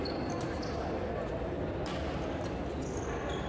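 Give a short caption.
Badminton rally: several sharp racket strikes on a shuttlecock.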